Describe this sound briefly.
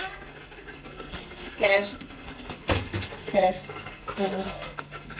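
A dog panting.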